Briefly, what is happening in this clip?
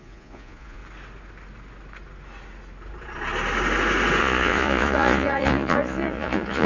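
A vehicle engine runs with a low steady rumble.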